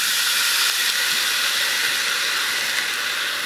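Vinegar poured into a hot Dutch oven of sautéing garlic, chilies, bay leaves and scallions, giving a steady hiss and sizzle of liquid flashing to steam that comes up as the vinegar hits the pan.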